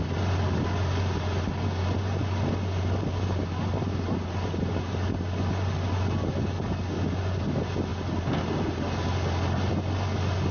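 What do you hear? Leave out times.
Long-tail boat's engine running steadily as the boat travels along, a low even drone, with wind buffeting the microphone.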